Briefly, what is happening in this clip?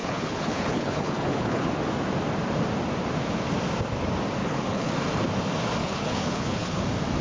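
Storm waves breaking and crashing against the sea front: a continuous, loud rush of churning surf and spray.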